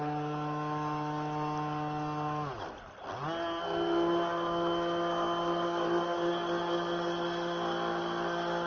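Model boat's HK 2842 water-cooled brushless electric motor whining at a steady pitch. About two seconds in, its pitch drops sharply and it nearly stops, then it spools back up within half a second and runs steadily again, with water rushing along the hull.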